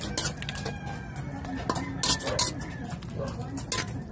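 Metal spoon stirring food in a metal wok, clinking and scraping against the pan in several sharp, irregular knocks.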